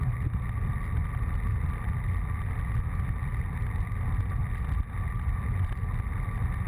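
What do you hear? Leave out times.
Steady wind rush and low road rumble on a bike-mounted action camera riding at speed.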